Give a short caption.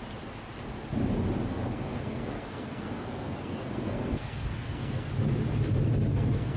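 Thunderstorm: a steady hiss of rain with several low, rolling rumbles of thunder.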